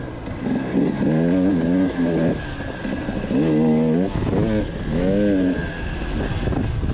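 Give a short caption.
Off-road motorcycle engine revving up and down as it is ridden.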